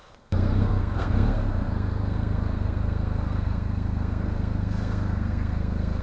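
Benelli TRK 502X motorcycle's parallel-twin engine idling steadily and loudly, a low even pulsing that starts abruptly about half a second in.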